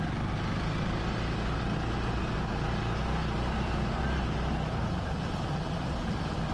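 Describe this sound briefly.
Hero Xpulse 200 4V motorcycle's single-cylinder engine running at a steady pace while the bike rides over a dirt trail, heard from close beside the rear wheel and chain.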